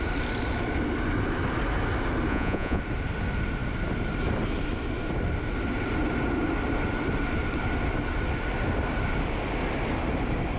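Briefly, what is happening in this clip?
Hub motor of a Juiced HyperScrambler 2 e-bike whining under a low rumble of riding noise. The whine sinks and fades as the bike slows.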